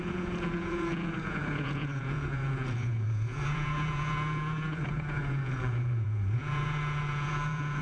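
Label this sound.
kart engine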